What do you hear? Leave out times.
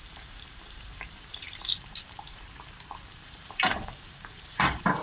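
Gram-flour-battered pakoras deep-frying in hot oil, with a faint sizzle and scattered crackles.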